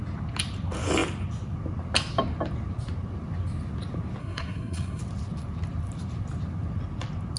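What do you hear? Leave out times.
Close-miked chewing of a mouthful of soft braised pork meatball: small wet mouth clicks and smacks, a few sharper ones, over a steady low hum.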